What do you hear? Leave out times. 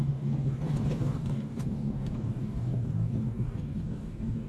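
A motor vehicle driving steadily: a low engine hum over road rumble, the pitch dipping and rising slightly as it goes.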